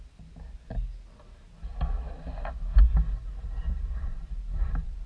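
Wind rumbling on the microphone, growing stronger about two seconds in, with faint shouts from players on the field.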